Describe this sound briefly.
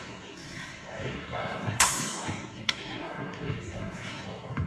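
Fencers' feet thudding on a wooden floor during an épée bout.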